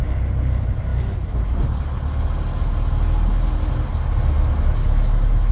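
Midland Red BMMO D9 double-decker's diesel engine running with a steady low rumble as the bus drives along, heard from inside the cab.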